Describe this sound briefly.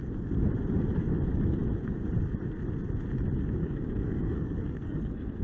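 Steady rumbling wind noise on the microphone mixed with the kickbike's wheels rolling fast over a gravel path.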